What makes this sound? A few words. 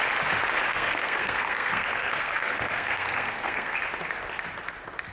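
applause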